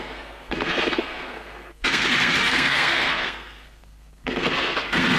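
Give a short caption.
Belt-fed machine gun firing in long rapid bursts with short breaks.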